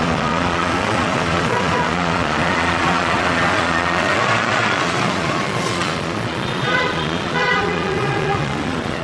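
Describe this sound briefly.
Road traffic noise.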